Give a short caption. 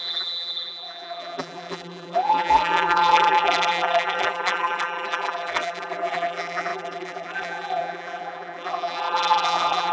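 Live futsal play on a wooden indoor court: the ball knocking and bouncing off feet and floor, players and spectators shouting.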